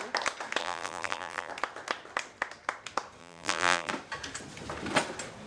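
A small audience clapping, dying out about three seconds in, then two short louder noises.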